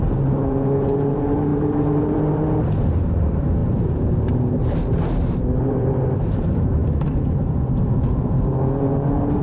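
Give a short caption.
Toyota GR Yaris's turbocharged three-cylinder engine, heard from inside the cabin under hard acceleration on track. It climbs up through the revs again and again, with short breaks where gears are changed and stretches where the driver eases off.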